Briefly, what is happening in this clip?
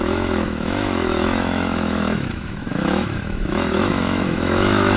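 Honda CRF four-stroke dirt bike engine revving up and down with the throttle while riding a rough woods trail, with chassis clatter and a few sharp knocks as the bike hits bumps.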